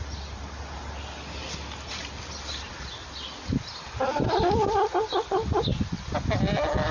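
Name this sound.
animal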